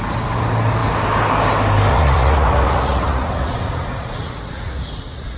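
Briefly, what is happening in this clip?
Cicadas singing in repeated swelling buzzes over a low traffic rumble.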